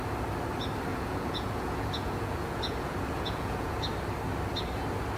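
Outdoor background noise: a steady low rumble with a short, high chirp repeating about every two-thirds of a second.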